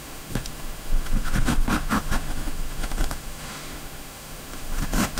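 Small razor blade scratching and snagging as it cuts through taut, tough acoustic wall fabric stretched over an electrical box opening: a run of short, uneven scratches.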